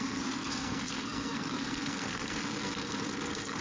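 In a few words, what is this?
water pump motor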